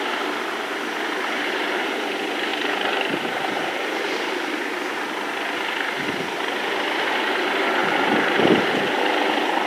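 Steady, distant mechanical drone, with a few low gusts of wind buffeting the microphone.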